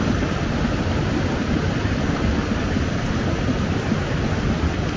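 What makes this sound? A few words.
river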